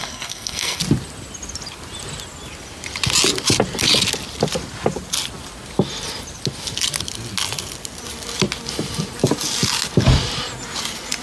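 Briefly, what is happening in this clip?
Knife cutting and scraping along a deer leg bone on a wooden chopping board, with several sharp knocks of knife or bone against the board.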